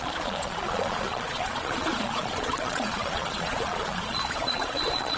Big Creek, Indian Camp Creek Park, Foristell, Missouri, USA - Big Creek
Big Creek sings.
Missouri, United States, 30 May